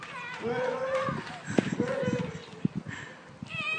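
High-pitched voices calling out without clear words, with a few sharp knocks in between.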